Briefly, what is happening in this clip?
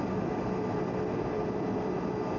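Cabin noise of a CRJ-200 regional jet on final approach and landing: a steady rush of airflow with the drone of its rear-mounted General Electric CF34 turbofans.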